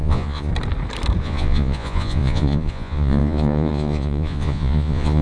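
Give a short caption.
Wind buffeting the microphone of a camera on a downhill mountain bike at speed. Under it.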